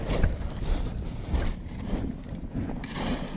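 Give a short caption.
Wind buffeting the microphone in a gusting, uneven rumble, with irregular rustling and knocking from movement.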